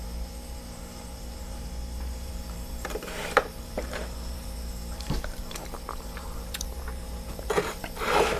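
Fingernails scraping and crunching thick freezer frost: a few short crackly bursts about three seconds in, then a longer, louder spell of crunching near the end, over a steady low hum.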